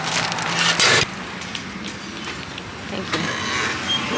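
A single loud thud about a second in, over a low steady hum that stops with it; after that only faint background clicks.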